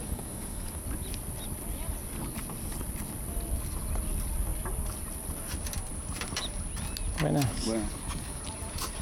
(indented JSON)
{
  "title": "Angostura-San Sebastián, Magdalena, Colombia - Paso del caño",
  "date": "2022-04-29 10:38:00",
  "description": "Una chalupa empujada a remo conecta el corregimiento de El Horno con el de Angostura. El capitán trabaja todos los días de 5AM a 7PM.",
  "latitude": "9.30",
  "longitude": "-74.40",
  "altitude": "19",
  "timezone": "America/Bogota"
}